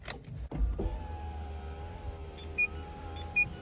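A few clicks as the key goes into the ignition, then the electric window motor of a Renault Taliant running with a steady whine for about three seconds. Two short high beeps sound near the end.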